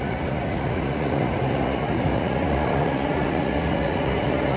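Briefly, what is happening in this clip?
Alstom Metropolis C830C metro train accelerating, heard from inside the carriage: the traction motor whine rises slowly in pitch while the running rumble grows steadily louder.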